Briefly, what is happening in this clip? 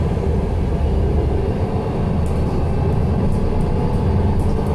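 Bus engine running, heard from inside the passenger cabin.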